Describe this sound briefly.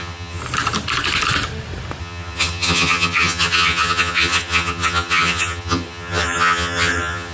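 Typing on a computer keyboard.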